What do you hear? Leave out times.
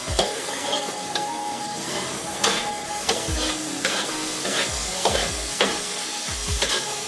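Metal spatula scraping and knocking irregularly against a large metal wok while stirring garlic and onion frying in oil, over a steady sizzle.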